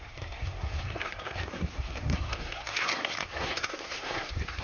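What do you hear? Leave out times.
Small water splashes and lapping around a person floating in an inflatable tube on a lake: an irregular patter of little splashes, with a couple of louder splashes.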